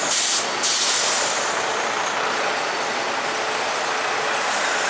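Diesel-hauled passenger train rolling through a station, a steady rumble and rush of wheels on rails, with a short hiss about half a second in.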